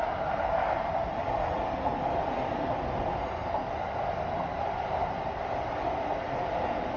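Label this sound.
train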